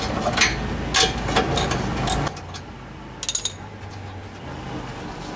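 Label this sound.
socket wrench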